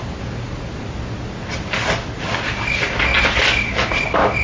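A pen scratching on notebook paper, with paper handling, starting a couple of seconds in. A high chirping tone in short repeated pulses joins in during the second half, and there is one sharp click near the end.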